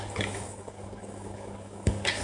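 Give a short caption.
Scattered light clicks and crinkles of a plastic ham packet and ham slices being handled on a cutting board, over a steady low hum.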